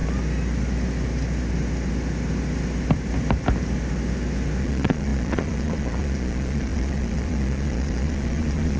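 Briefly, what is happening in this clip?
Aerial fireworks shells bursting: a steady deep rumble of explosions with several sharp cracks and bangs.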